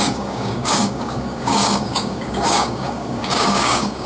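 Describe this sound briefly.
Close-up mouth sounds of a person eating mapo glass noodles with chopsticks.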